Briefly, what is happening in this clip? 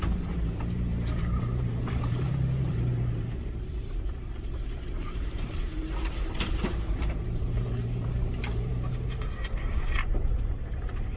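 Toyota FJ Cruiser's 4.0-litre V6 engine running at low revs as the truck crawls over a rough dirt and rock trail, its pitch rising and falling a little with the throttle. Occasional short knocks come from the truck jolting over the rough ground.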